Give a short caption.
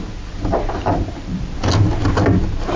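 Flat-head screwdriver prying the outer retaining band off a washing machine's rubber door seal.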